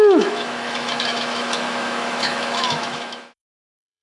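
A short, loud vocal 'whoo' that rises and then falls in pitch, over a steady low hum from the shop. The sound cuts off to silence about three and a half seconds in.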